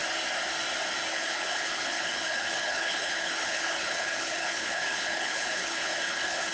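Handheld blow dryer running steadily on the chalk paste of a wooden sign, a continuous rush of air with a faint steady whine of the motor.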